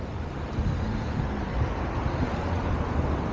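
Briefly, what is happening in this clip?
Road traffic noise.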